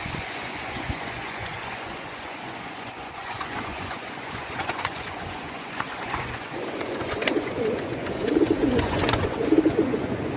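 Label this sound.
pigeon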